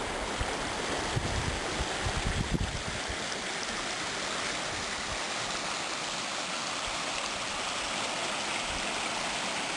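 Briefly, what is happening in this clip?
Small rapids of a woodland stream, water rushing and splashing over rocks in a steady loud rush.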